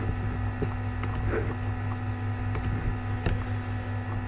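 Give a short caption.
Steady electrical hum from the recording setup.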